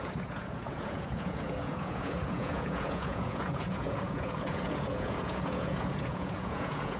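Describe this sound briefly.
Water gushing from a dam's outlet pipe into a concrete basin and rushing down a concrete channel.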